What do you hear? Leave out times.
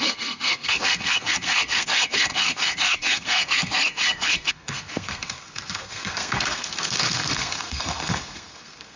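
Dead branches being cut off a leaning dead tree.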